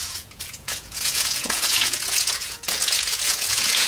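Aluminium foil wrapper of a chocolate bar crinkling and crackling as it is peeled open by hand, busiest in the second half.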